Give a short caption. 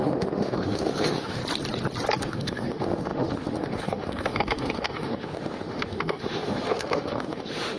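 Lake water splashing and sloshing around a swimming elephant, with wind buffeting the microphone and scattered small knocks.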